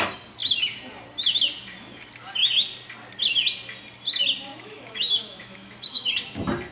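A songbird calling over and over: short, high chirps that slur downward, often in pairs about a second apart. There is a brief knock just after the start and a low thump near the end.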